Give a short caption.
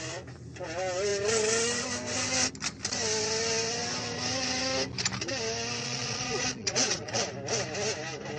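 A man imitating a racing car engine with his voice through a tube held in his mouth. The pitch climbs in long runs and drops at each pretend gear change.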